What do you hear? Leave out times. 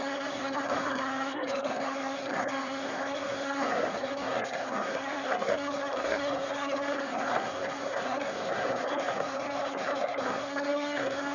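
Electric hand mixer running steadily, its beaters whirring through thick cake batter in a glass bowl.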